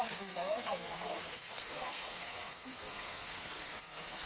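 Steady high-pitched buzzing of insects (crickets or cicadas) that swells rhythmically about every second and a bit, with faint distant voices in the first second.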